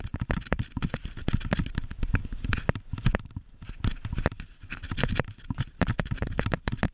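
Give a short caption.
Mountain bike clattering and rattling as it descends a rough, stony grass trail: a dense, irregular run of knocks and clicks from tyres hitting stones, chain slap and the frame jolting, over a steady low rumble.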